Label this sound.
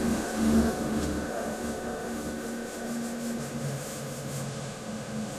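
cotton ball rubbing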